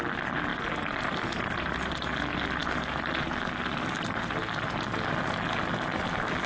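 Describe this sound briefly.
A pot of jeon-jjigae, a spicy stew of leftover pan-fried jeon, boiling hard.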